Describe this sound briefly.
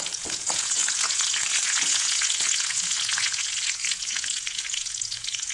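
Hot oil sizzling and crackling in an aluminium kadai.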